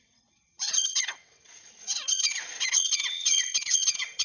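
Grey francolin (desi teetar) hen calling: a rapid series of high-pitched notes that starts just under a second in and comes in close-packed runs.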